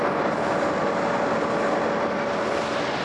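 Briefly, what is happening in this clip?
Steady rushing noise of a ship's deck, machinery and sea water, as the Nautile submersible is hoisted out of the sea by crane.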